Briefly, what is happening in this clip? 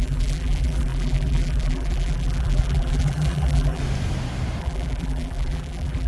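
A car driving, heard from inside the cabin: a low, steady rumble of engine and road noise, with a faint hiss that swells and fades a few times.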